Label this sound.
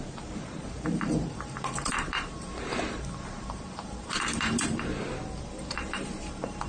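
soldering iron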